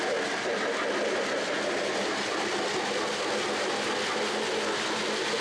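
O-gauge model freight trains rolling past on three-rail track: a steady rumble of metal wheels on the rails and the locomotive's electric motors.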